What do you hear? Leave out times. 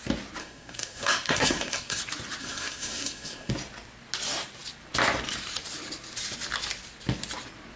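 Scissors snipping into cardstock, with paper rustling as it is handled, in a string of short, quiet sounds; a few snips or handling noises stand out louder.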